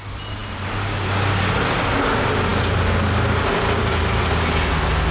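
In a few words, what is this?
vehicle engine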